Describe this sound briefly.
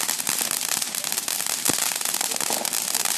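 Ground fountain firework spraying sparks: a steady loud hiss packed with rapid crackling pops.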